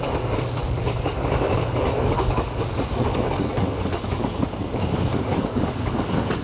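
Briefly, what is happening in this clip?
Kintetsu 80000 series Hinotori eight-car electric limited express passing on the Nakagawa short line.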